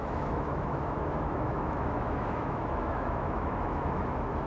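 Steady low rumbling background noise with a faint low hum, even throughout, with no distinct events.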